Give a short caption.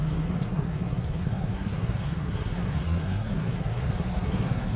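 Truck engine idling steadily, a continuous low hum.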